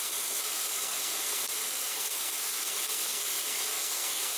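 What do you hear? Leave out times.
T-bone steak sizzling in a cast iron grill pan, a steady hiss with a few small pops.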